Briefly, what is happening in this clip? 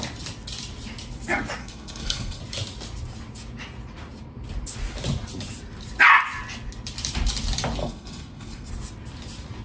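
Pomeranian barking during a chase game: a few short, loud barks spread out, with quieter yips between them. Faint tapping and scuffling of paws on the hardwood floor between the barks.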